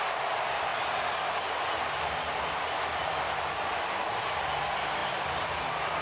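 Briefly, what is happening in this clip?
Ballpark crowd cheering a walk-off win: a continuous wall of cheering and shouting at a steady level.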